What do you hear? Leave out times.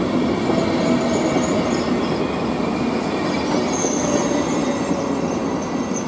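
Locomotive-hauled SBB passenger train with white coaches running past along the platform track.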